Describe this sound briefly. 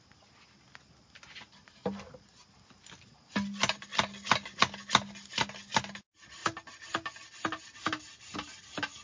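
Irregular sharp knocks and taps on wood, coming in clusters, over a steady high insect drone.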